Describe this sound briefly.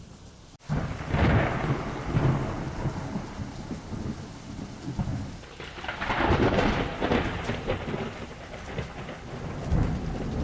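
Steady rain with repeated rolls of thunder.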